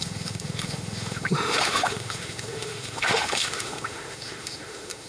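Hands groping and splashing through shallow muddy water, with two short clusters of splashes, about one and a half seconds in and again about three and a half seconds in. A low steady hum runs beneath the first half and fades out.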